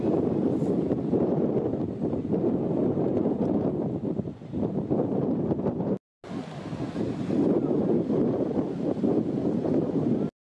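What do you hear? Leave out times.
Strong sea wind buffeting the camera microphone: a loud, uneven low rumble that swells and falls with the gusts.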